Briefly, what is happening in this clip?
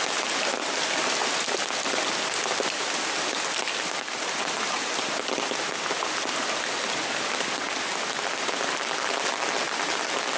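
Rain falling steadily, a dense patter of countless small drop impacts at an even level.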